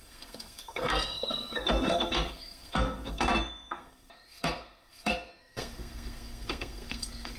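Hammer knocks on the metal parts of a tractor transmission, about seven sharp, irregularly spaced strikes with brief metallic ringing. In the last two seconds there is a steady, quieter hum with a light hiss.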